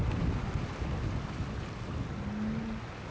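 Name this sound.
wind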